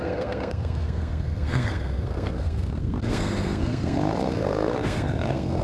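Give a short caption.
Off-road motorcycle engine running, heard from the rider's own helmet camera, revving up and down repeatedly as the bike is ridden through a shallow ford with water splashing off the front wheel.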